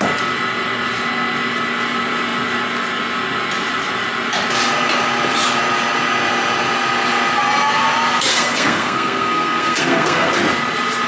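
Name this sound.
baking machine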